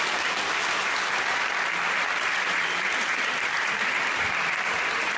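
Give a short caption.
Audience applauding steadily.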